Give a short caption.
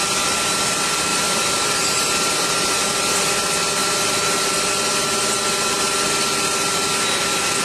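Injection moulding machine running a six-cavity PET preform mould through a cycle: a steady machine hum with a constant whine.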